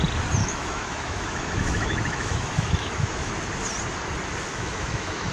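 Outdoor ambience: wind rumbling on the microphone over a steady hiss, with a few faint, short, high chirps.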